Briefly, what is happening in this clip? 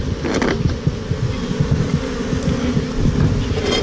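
Honey bees buzzing steadily around an open hive, with a few brief scraping knocks of wooden hive frames being handled.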